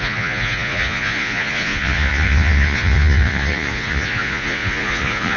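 Water from a small fountain's jets splashing steadily into its basin, with a low rumble from about one and a half to three and a half seconds in.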